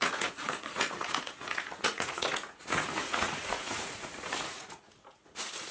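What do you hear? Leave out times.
Brown paper shipping bag crinkling and rustling as it is pulled open by hand.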